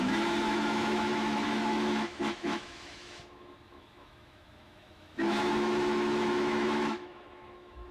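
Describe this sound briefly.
Steam locomotive working a train.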